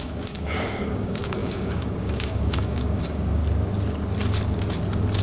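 Light clicks and rattles of a plastic Transformers action figure and its Mechtech weapon being handled, over a steady low rumble.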